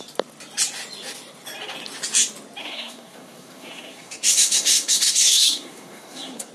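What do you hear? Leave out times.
Rainbow lorikeet giving short, harsh screeches and chirps at irregular intervals.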